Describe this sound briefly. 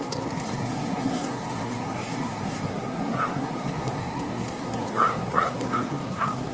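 Urine stream splashing against a wall and onto leaves, faint over a steady background hum.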